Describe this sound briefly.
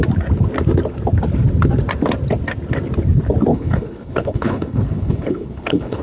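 A seine net being hauled by hand into a small boat: irregular knocks and taps of the net and rope against the boat over a low, uneven rumble of wind on the microphone.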